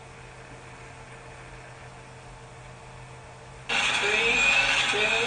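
A faint steady room hum, then about four seconds in a loud steady hiss cuts in abruptly. It is the soundtrack of space shuttle satellite-deployment footage starting to play over the room's loudspeakers, with a couple of short rising tones in it.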